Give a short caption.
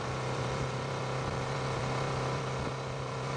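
Honda CBR600F2's inline-four engine running under way.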